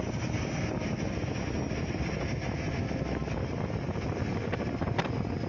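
Steady rumble of the parasail tow boat's engine mixed with wind noise on the microphone, with one sharp click about four and a half seconds in.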